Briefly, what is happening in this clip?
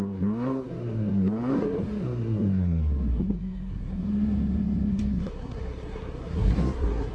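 BMW 428i's turbocharged four-cylinder engine blipped again and again through an aftermarket valved dual exhaust, each rev rising and falling in pitch with idle between. The exhaust valves are open in sport mode.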